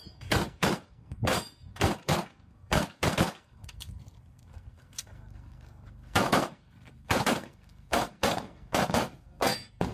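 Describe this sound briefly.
Rapid semi-automatic pistol shots fired in quick strings.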